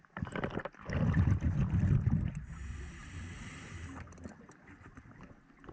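Scuba diver breathing through a regulator underwater: a loud rumble of exhaled bubbles lasting about a second and a half, then a high inhalation hiss lasting about a second and a half, with scattered clicks and knocks around them.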